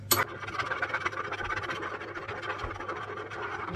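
Stirring and scraping inside a plastic mixing bowl: a steady scratchy rubbing, with a sharp knock about a third of a second in.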